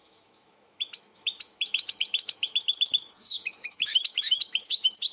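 European goldfinch singing: a fast, unbroken twittering run of high chirps, trills and slurred whistles that starts about half a second in.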